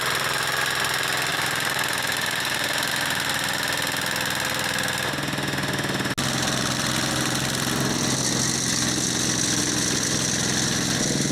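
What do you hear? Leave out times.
Single-cylinder diesel engines of two-wheel walking tractors running steadily under load, hauling trailers through deep mud.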